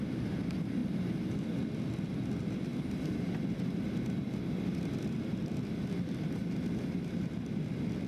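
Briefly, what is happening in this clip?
Steady, unbroken cabin noise inside a Boeing 737-700 airliner: engine and airflow sound heard from a window seat over the wing during the approach, with flaps extended.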